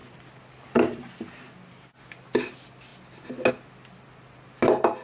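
Toy plastic saucepans being handled and set down on a tabletop: a handful of separate hollow plastic knocks about a second apart, the last one a quick double knock.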